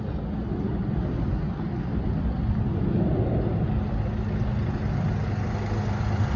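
Steady low engine rumble that slowly grows louder.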